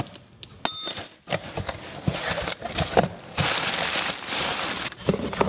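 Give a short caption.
A cardboard box being opened and handled, with crumpled kraft packing paper rustling and crackling as it is pushed aside, and irregular knocks and scrapes of cardboard flaps and a boxed tool being lifted out.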